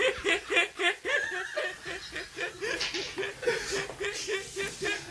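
A man and a woman laughing hard over a video call, in quick repeated ha-ha bursts of about five a second.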